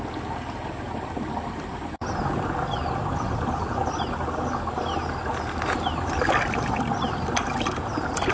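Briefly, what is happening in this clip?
Shallow stream trickling over stones, with scattered clicks.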